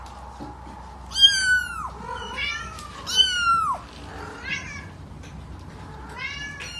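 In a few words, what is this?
kitten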